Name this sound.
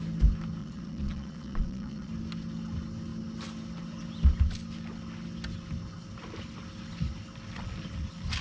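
boat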